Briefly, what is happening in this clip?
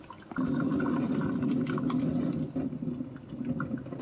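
Braun MultiServe KF9150 coffee maker in its automatic descaling cycle, sending descaling solution into its glass carafe.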